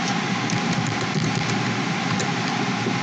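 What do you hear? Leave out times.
Scattered computer mouse clicks and keyboard key presses over a steady background hiss and hum.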